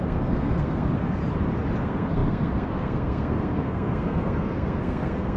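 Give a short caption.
Steady low rumble of wind buffeting the microphone on an open beach.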